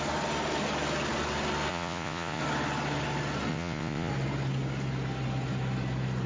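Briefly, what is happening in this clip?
Kubota L4740 compact tractor's four-cylinder diesel engine running as the tractor drives.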